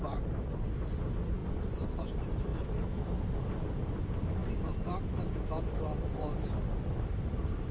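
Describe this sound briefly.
Steady road, engine and wind noise inside the cab of a vehicle driving at motorway speed.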